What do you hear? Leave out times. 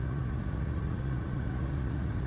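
Helicopter in flight heard from inside the cabin: a loud, steady drone of engine and rotor with a strong low hum.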